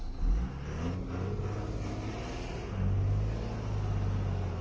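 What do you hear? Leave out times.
Truck engine revving under load as the truck is driven through a rough, stony stretch.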